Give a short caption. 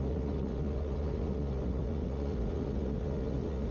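Yamaha Aerox 155 scooter's 155 cc single-cylinder engine running at a steady cruising speed. It holds a nearly constant note over a strong, even low rumble.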